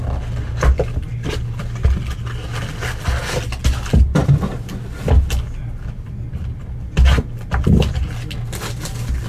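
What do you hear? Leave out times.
Hands handling a cardboard card box and foil-wrapped trading card packs: scattered light taps, knocks and rustles.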